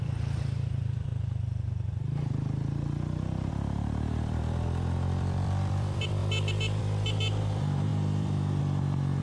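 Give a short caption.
Motorcycle engine running under way, heard from the rider's seat, its pitch rising as it accelerates and dropping back several times over.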